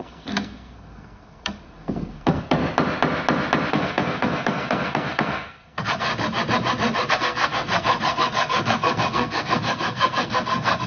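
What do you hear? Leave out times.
A few scattered clicks and knocks.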